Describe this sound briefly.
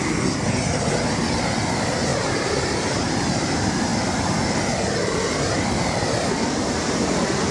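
Handheld LPG gas torch burning steadily, fed from a gas cylinder and played over the skin of whole pigs on spits: a continuous, even rushing hiss.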